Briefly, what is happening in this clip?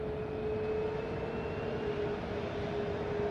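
Boeing 737 MAX 8's CFM LEAP-1B turbofan engines running at low taxi thrust as the jet rolls slowly along the runway: a steady whine over a rushing noise.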